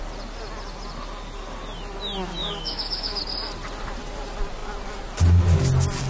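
Biting flies buzzing as a steady insect drone, with a few short high chirps about one and a half to two and a half seconds in. A louder, lower steady buzz comes in about five seconds in.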